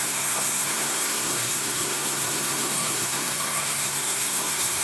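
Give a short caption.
Tool-post grinder with a small abrasive wheel grinding the bore of a drive-shaft yoke spinning in a lathe chuck: a steady high hiss of grinding over the running lathe, which stays even throughout.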